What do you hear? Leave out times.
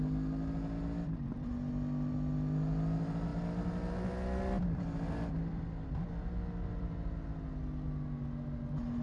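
Yamaha MT-10's crossplane inline-four running through an SC-Project SC1 exhaust under way.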